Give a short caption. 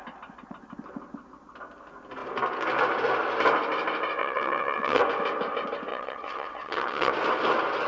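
Improvised noise sound art: objects rubbed and rattled on a metal tray, making a dense, gritty texture full of small clicks that swells and fades in waves.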